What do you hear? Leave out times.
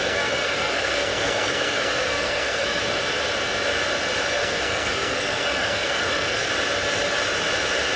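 Handheld hair dryer running steadily close to the microphone: an even rush of blown air with a faint steady whine.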